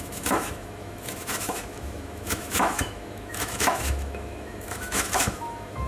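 Chef's knife dicing an onion on a wooden cutting board: about ten uneven knife strikes on the board, the sharpest about half a second in and about two and a half seconds in.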